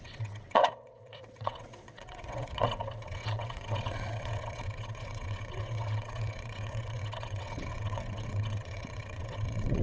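Steady rumble and rattle of a bicycle rolling over a cracked concrete driveway, picked up by a camera mounted on the bike, with a sharp knock about half a second in and the rumble growing louder near the end.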